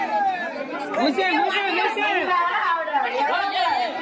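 Many voices talking over one another in loud, overlapping chatter.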